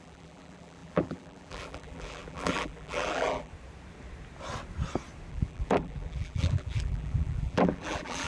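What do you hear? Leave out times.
Raw lamb being handled and cut with a cleaver on a wooden chopping board: a few sharp knocks of meat and blade on the wood, between scraping, rasping strokes as the cleaver slices through the meat.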